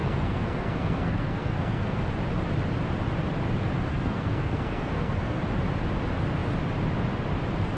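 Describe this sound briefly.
Steady rush of whitewater river rapids around an inflatable raft, a loud, even noise.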